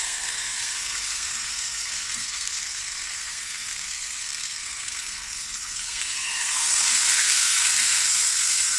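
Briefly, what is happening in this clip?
Whole fish sizzling in hot butter and oil in a stainless steel pan, a steady hiss.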